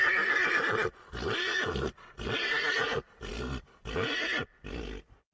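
Pony whinnying: one long whinny, then five shorter calls in quick succession with brief pauses between them.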